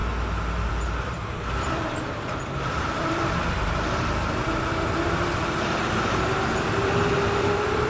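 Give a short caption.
Bus heard from inside its cabin while driving: a steady engine and drivetrain hum with road noise.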